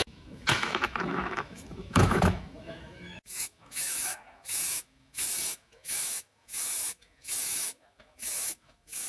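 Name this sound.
spray paint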